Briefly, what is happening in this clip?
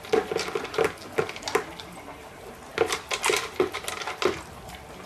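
A German Shepherd eating dry kibble from a plastic Company of Animals Green slow feeder: irregular short crunches and clicks as she picks food from between the plastic spikes.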